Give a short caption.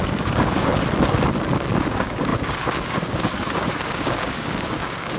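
Strong wind buffeting the microphone over rough surf, waves breaking and washing up a sandy shore in a continuous rushing noise.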